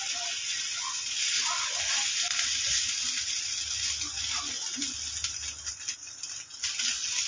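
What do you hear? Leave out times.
Egg-and-sardine omelette frying in hot oil in a nonstick pan: a steady sizzle that swells and eases a few times.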